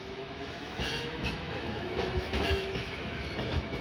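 A Toyohashi Railway streetcar passing close at low speed. Its wheels rumble and clack over rail joints, with a few sharp knocks.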